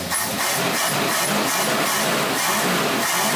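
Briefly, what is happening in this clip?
Test engine running on a 1920 Holley single-barrel carburetor, revved by hand at the throttle.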